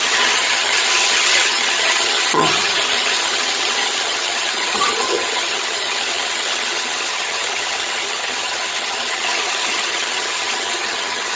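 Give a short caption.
Onions, capsicum, tomatoes and garlic sizzling in hot mustard oil in a kadai while a metal spatula stirs them.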